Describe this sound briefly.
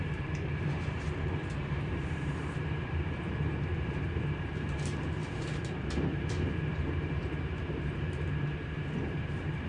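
Train running, heard from inside the carriage: a steady low rumble with a faint steady high whine.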